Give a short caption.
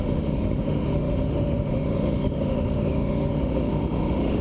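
Cruiser motorcycle's engine running steadily at highway cruising speed, mixed with constant wind and road noise.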